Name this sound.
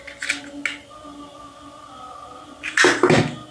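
glue gun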